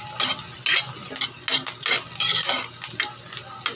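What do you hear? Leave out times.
Chopped onion and garlic sizzling in hot oil in a wok, with a metal spatula scraping and knocking against the pan in quick repeated strokes as it stirs.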